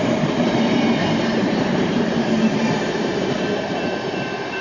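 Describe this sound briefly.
Passenger cars of a steam-hauled train rolling past close by, a steady rush of wheel and rail noise with clickety-clack over the rail joints.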